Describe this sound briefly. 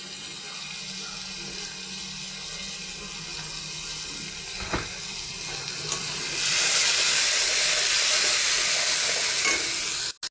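Spice paste frying in hot oil in a wok, sizzling steadily and stirred with a spatula.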